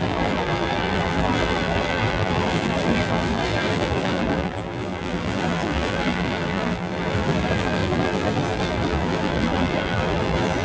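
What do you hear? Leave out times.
Freight train of open gondola wagons rolling past at close range: a steady rumble and clatter of the wagon wheels over the rails, with a faint high ringing underneath.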